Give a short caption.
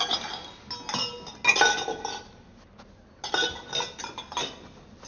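Metal cups and vessels clinking and knocking together as they are handled and packed into a wicker basket, in several short clusters of clinks with brief ringing.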